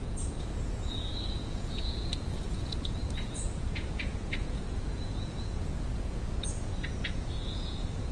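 Small garden birds chirping in short high twitters, with a few sharp ticks between them, over a steady low background rumble.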